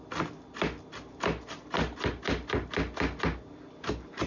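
Chef's knife mincing an onion on a wooden cutting board: a run of sharp knocks, about three or four a second at their fastest, with a short pause near the end.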